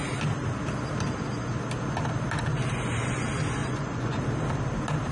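Small wire cutters snipping and handling the trimmed heater lead ends at a circuit board's solder joints: scattered light clicks, with one sharper snap near the end, over a low steady hum.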